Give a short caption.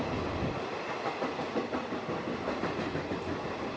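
Indian Railways express passenger coaches rolling past at about 30 km/h, a steady rumble of wheels on rail with knocks scattered through it as the wheels cross the rail joints.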